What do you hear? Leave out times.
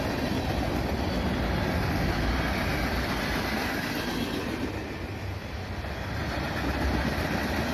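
Freight train of tank cars and covered hopper cars rolling past on the rails.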